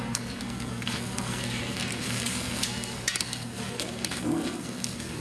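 Metal spoons scraping and stirring fried rice on a hot cast-iron griddle pan, with the rice sizzling and frequent short scrapes and clinks of the spoons against the pan, over a steady low hum.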